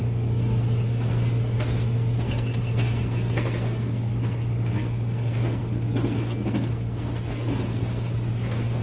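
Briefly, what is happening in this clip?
Diesel-electric locomotive running under power with a loud, steady low engine drone, heard from the locomotive's own outside walkway.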